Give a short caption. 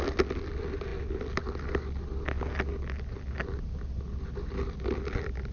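A hand stroking a cat's fur close to the microphone, with scratchy rustling and crunching of dry grass and a few small clicks.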